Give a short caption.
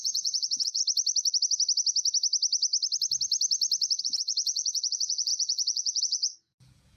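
Caged songbird singing long, very rapid, high-pitched trills, broken by short pauses.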